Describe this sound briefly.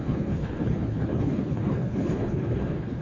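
London Underground Northern line Tube train (1995 stock) running through a tunnel, heard from inside the carriage: a loud, steady rumble of wheels on rail with scattered clicks and rattles.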